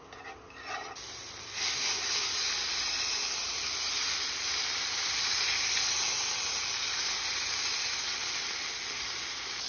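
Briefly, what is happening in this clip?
Smoked beef tallow and a smoked picanha's scored fat cap sizzling in a hot cast iron pan as the fat is seared.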